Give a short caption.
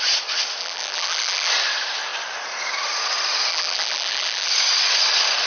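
Remote-control car driving through slush and water.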